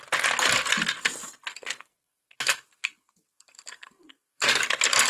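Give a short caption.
Repeated bursts of close-up clattering and rubbing from paintbrushes and painting materials being handled on a tabletop near the microphone, with short gaps between them.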